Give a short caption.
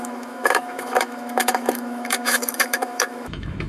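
Light metallic clicks, taps and rattles of the winch's steel line, hook and wire connectors being handled on a wooden bench.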